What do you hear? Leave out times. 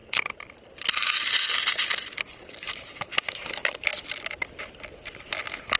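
River water sloshing and lapping steadily close to the microphone.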